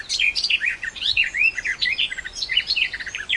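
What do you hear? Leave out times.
Eurasian skylark singing.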